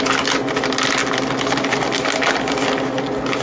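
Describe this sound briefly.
Small plastic parts bag crinkling and rustling in the hands as it is opened, in a run of irregular crackles.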